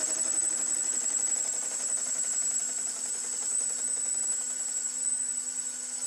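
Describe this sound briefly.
Metal lathe turning a heavy truck wheel hub, the cutting tool shaving metal from it with a steady high-pitched whine over the machine's running. The cutting sound falls away briefly a few times as the cut stops and restarts.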